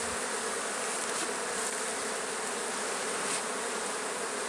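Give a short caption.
A honeybee colony in an opened hive buzzing steadily, many bees humming over the exposed frames.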